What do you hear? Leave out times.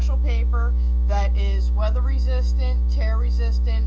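Loud, steady electrical hum with a ladder of overtones, unchanging throughout, with faint irregular sounds above it.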